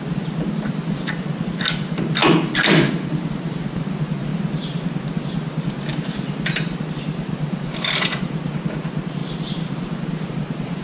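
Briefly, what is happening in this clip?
Scattered sharp metal clicks and clanks of a disc-brake caliper being fitted back over the rotor and bolted on, about five in all, over a faint steady hum.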